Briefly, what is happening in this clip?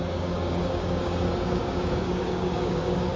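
Kubota DC-105X combine harvester's diesel engine and threshing gear running steadily while it cuts rice.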